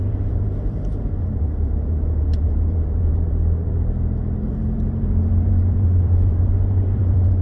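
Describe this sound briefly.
Car driving on a suburban road, heard from inside the cabin as a steady low road-and-engine rumble.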